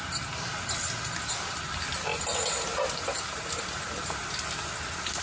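Thinly sliced onions frying in hot oil in a pan: a steady, quiet sizzle with scattered small crackles and light ticks, the onions freshly added to be fried brown.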